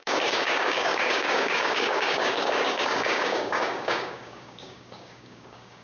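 Audience applauding, dying away about four seconds in.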